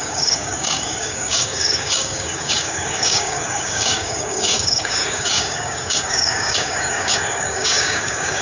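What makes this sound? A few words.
sickle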